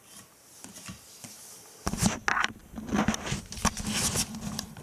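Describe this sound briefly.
Handling noise from a camera being picked up and moved.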